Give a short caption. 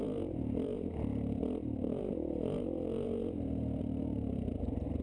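Dirt bike engine running close by, its pitch rising and falling with the throttle, with clatter from the bike over rough ground.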